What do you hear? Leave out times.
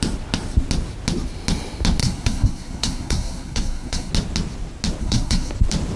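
Chalk writing on a blackboard: an irregular run of sharp taps and clicks as the chalk strikes and drags across the board letter by letter.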